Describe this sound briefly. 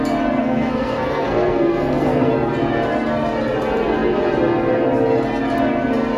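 York Minster's ring of twelve church bells, cast in 1925 with a 59 cwt tenor, rung full-circle by a band on ropes. The bells strike in quick, even succession, each row falling in pitch from the treble down to the heavy tenor, repeated row after row.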